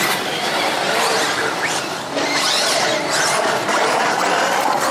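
Electric radio-controlled stadium trucks racing on a dirt track: several motor whines rise and fall as the trucks accelerate and pass, over tyre noise on the clay.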